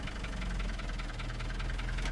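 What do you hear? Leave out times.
Unimog 404's petrol straight-six engine running under load as the truck crawls over rough ground, heard from inside the cab.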